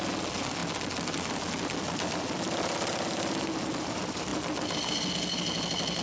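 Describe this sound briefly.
Harley-Davidson Shovelhead V-twin engine on a chopper, running steadily, heard from on the bike.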